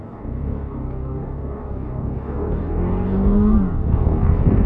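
KTM 390 Adventure's single-cylinder engine pulling hard under acceleration, its note rising in pitch and getting louder, dropping at an upshift just before four seconds in.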